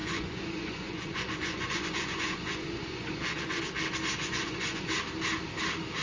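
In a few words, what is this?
pastel pencil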